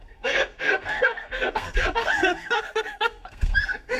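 A person laughing in quick repeated bursts, starting about half a second in.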